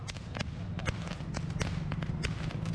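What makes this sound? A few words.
firecracker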